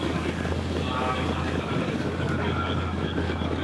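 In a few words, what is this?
harness race horses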